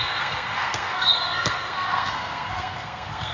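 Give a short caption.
Indoor volleyball rally in a large, echoing hall: the ball being hit.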